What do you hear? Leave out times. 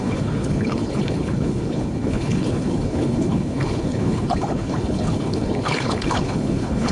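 Steady rush of flowing spillway water.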